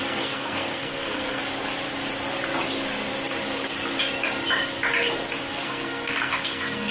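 Hot oil bubbling and sizzling steadily around a katlama deep-frying in a karahi, with scattered small crackles and pops from about two and a half seconds in.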